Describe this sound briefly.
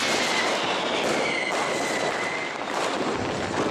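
New Year's Eve fireworks and firecrackers going off densely all around, a continuous crackle of bangs and pops.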